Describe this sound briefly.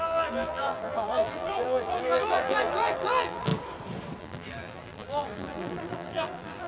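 Players shouting and calling to each other on the pitch.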